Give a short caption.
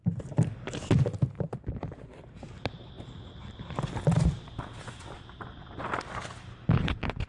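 Handling noise on a phone's microphone: irregular rubbing and scuffing with scattered knocks and thumps as the phone is moved about and held against things.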